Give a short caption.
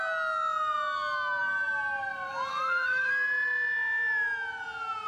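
Steady rumble of fire apparatus waiting in the hall, with two short, sharp hisses.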